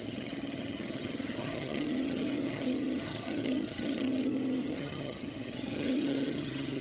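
Engine of a 2021 Sherco 300 SEF, a single-cylinder four-stroke dirt bike, running under load on a rocky trail. The throttle is worked on and off, so the engine note swells in short bursts through the middle and again near the end.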